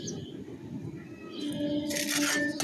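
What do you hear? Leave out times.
Hands scraping and mixing a gritty potting mix of soil, crushed brick chips and sand on a concrete floor.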